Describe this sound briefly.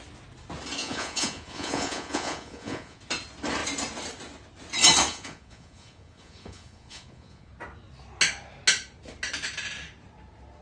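Someone rummaging through a stock of parts and hoses.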